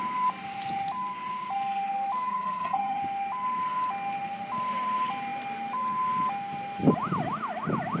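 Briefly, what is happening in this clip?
Fire engine sirens on an emergency run.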